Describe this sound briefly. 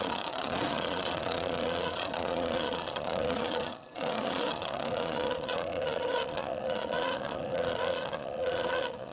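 Bridgeport milling machine taking a 5.1 mm deep cut with a 3/16-inch disc cutter into a 4140 steel blank: a steady ringing tone over a gritty cutting noise that rises and falls slightly as the cutter works.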